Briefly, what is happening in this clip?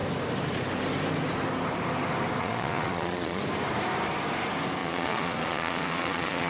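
Heavy diesel dump trucks and a wheel loader running at an earthmoving site: a steady, loud engine drone with no pauses.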